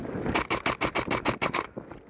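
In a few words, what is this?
airsoft gun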